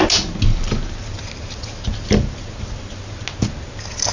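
Handling noise: a cluster of sharp clicks near the start, then a few scattered single taps, as a small woofer speaker and its wires are picked up and fitted into a PVC elbow pipe.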